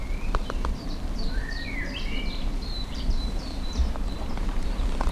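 Small songbirds singing: a quick run of short, high, falling chirps, over a steady low rumble of background noise, with a few faint clicks.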